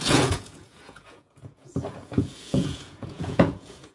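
Flat-pack furniture box and its packaging being handled while unpacked: a loud burst of rustling at the start, then several shorter scrapes and knocks.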